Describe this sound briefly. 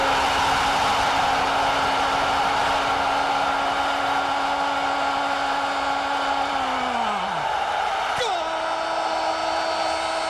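A football commentator's drawn-out goal shout in Spanish.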